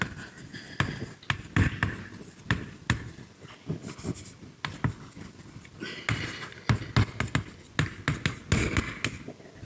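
Writing on a board: a run of irregular sharp taps, several to a second, with short scratchy strokes between them.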